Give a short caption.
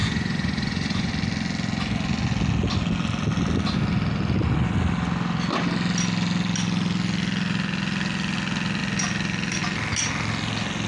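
An engine idling steadily, with a few sharp knocks over it.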